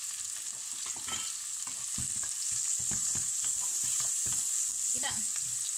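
Chopped onions sizzling in hot oil in a kadai while a wooden spatula stirs them, scraping and knocking against the pan again and again from about two seconds in. This is the sauté stage, the onions cooking down towards translucent.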